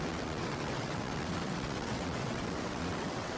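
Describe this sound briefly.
Steady rushing of ocean surf breaking on the rocks, swelling and easing a little, with some wind.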